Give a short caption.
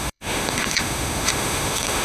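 A few sharp clicks and light taps over a faint steady hiss.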